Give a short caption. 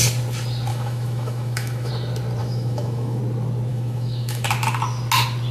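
A few short, sharp clicks and soft small mouth noises of eating.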